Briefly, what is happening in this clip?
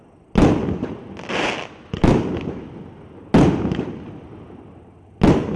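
A 1.2-inch 100-shot consumer fireworks cake firing shot after shot.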